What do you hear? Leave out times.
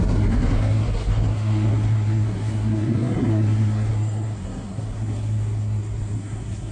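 Ngong Ping 360 gondola cabin running through the terminal and out onto the line: a steady low hum with rumbling from the station drive.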